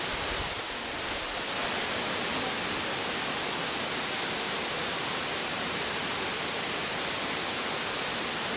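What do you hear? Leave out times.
Shiraito Falls, hundreds of small falls spilling down a curved rock cliff, giving a steady, unbroken rush of falling water.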